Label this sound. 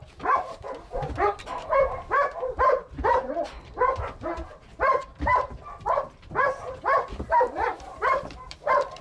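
dog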